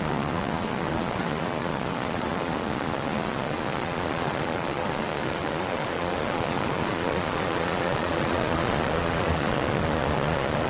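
Ocean surf: a steady, even wash of breaking waves with no single distinct crash.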